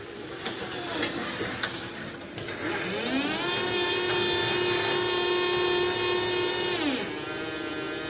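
Electric reach truck's motor whining. It winds up about two and a half seconds in, holds a steady pitch for a few seconds, winds down, and winds up again near the end. A few clicks and knocks come before it.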